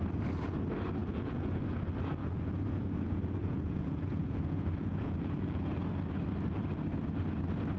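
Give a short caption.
A field of IMCA hobby stock race cars' V8 engines running together in a pack at an even pace, a steady, continuous drone.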